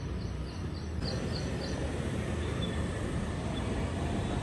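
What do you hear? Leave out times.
Outdoor ambience from a balcony over a residential lane.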